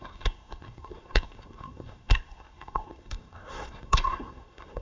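Knife and fork cutting grilled pork chop on a plate, giving a few sharp clicks of metal on china, with chewing and mouth sounds between them.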